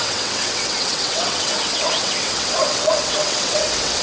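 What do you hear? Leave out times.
Countryside ambience.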